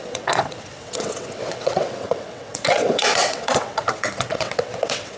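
Rustling and sharp clicks as an N95 mask's elastic straps are pulled over the head and its shell is pressed and adjusted on the face. The clicks are irregular, and there is a denser burst of rustling and clicks about two and a half seconds in.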